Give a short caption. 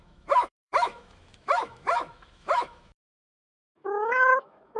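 A dog barks about a dozen times in quick succession.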